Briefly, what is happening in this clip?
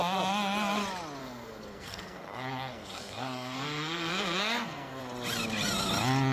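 Small two-stroke petrol engine of a 1/5-scale RC buggy revving hard and backing off again and again, its pitch climbing and falling with the throttle.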